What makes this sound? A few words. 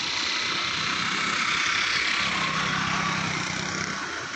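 vehicle engine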